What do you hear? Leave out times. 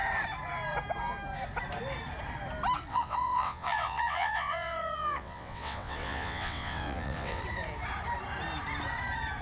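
Gamefowl roosters crowing and clucking, the calls overlapping through the whole stretch.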